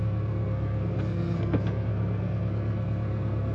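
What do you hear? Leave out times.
Backhoe loader's diesel engine running steadily under load while the backhoe digs, with a whine that rises and falls as the hydraulics work the boom and bucket. Several sharp clanks from the bucket and linkage are scattered through it.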